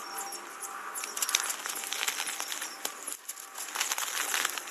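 Crinkling, crackling rattle from a home-built steel-and-Tyvek land yacht in motion, coming in two spells: one starting about a second in, the other near the end.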